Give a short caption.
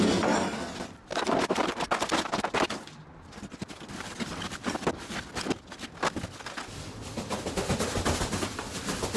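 Drywall demolition.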